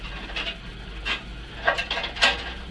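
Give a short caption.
Irregular metallic clicks and knocks of a bandsaw blade being handled and seated on the wheels of a Kity bandsaw.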